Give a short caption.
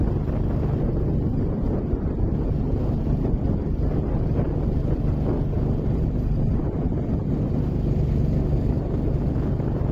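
Wind buffeting the microphone while riding a motorcycle at steady speed on a paved road, with the engine's even hum underneath.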